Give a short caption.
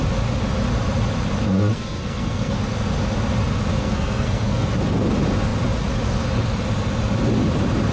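Steady cockpit noise of a Boeing 737-800 on final approach: airflow and engines.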